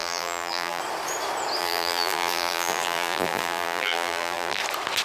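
Birds chirping over a steady outdoor background hiss, with a few sharp clicks in the second half.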